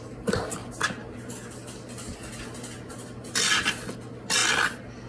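Kitchen knife slicing sausage on a cutting board: a sharp knock of the blade on the board less than half a second in, a lighter one just after, then two short noisy cutting strokes near the end.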